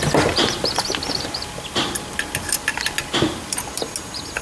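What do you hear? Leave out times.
Irregular light clicks and taps of orange plastic feeding tweezers and corncrake chicks' bills picking at food in a small plastic dish.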